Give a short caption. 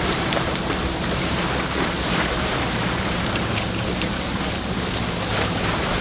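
Wind buffeting the microphone and water rushing along the hull of a motor-sailing sailboat, over the steady low hum of its engine.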